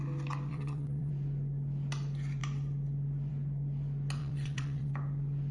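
Scattered light clinks and taps, about seven spread over a few seconds, of a metal spoon working mini idlis out of a stainless steel idli mould and of handling at a ceramic plate. A steady low hum runs underneath.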